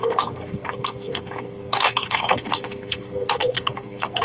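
Typing on a computer keyboard: four short bursts of quick keystrokes with pauses between them.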